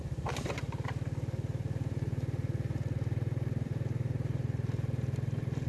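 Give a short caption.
Motorcycle engine running steadily at an even, low road speed, heard from on board.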